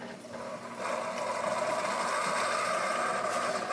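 Single-serve pod coffee brewer at the end of its brew cycle: about a second in, the machine's sound grows louder and holds steady as its pump pushes the last water and air through the pod, and the stream into the mug stops.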